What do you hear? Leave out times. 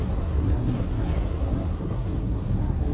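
Car driving, heard through a dashcam microphone: steady low road and engine noise, with scattered brief clicks and knocks.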